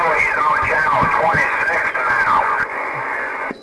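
A distant station's voice coming in over a Galaxy CB radio's speaker, thin and band-limited with static hiss, the words too garbled to make out. The transmission and its hiss cut off shortly before the end.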